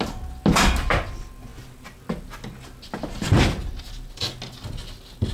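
A large LP multi-use ceiling panel knocking and scraping against the wooden ceiling framing as it is pushed up and slid into place overhead: a series of thumps and scrapes, the loudest about three seconds in.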